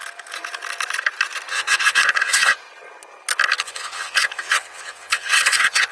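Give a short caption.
Felt lining being pressed and rubbed into a wooden tray: irregular scraping and rustling strokes, with a few sharp knocks of wood on the bench.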